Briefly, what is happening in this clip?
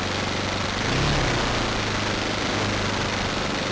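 Model aircraft glow engine, an OS 95V, idling steadily close to the onboard camera.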